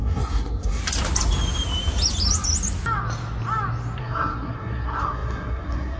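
A sliding glass window is slid open with a brief scraping rush and squeaks, then a crow caws four times, about half a second apart, over a low steady rumble.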